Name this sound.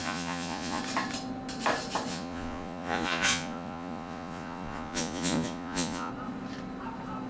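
wire brush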